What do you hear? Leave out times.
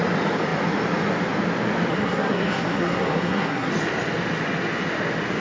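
Toronto TTC Line 1 subway train running into a station: a steady rushing rumble of wheels and motors.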